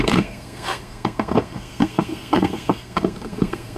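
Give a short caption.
Screwdriver turning the mounting screws of a 240-volt wall outlet into a blue plastic electrical box: steady small clicks and scraping.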